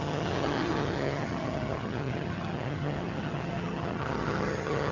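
A motor vehicle's engine running close by, its pitch shifting up and down several times.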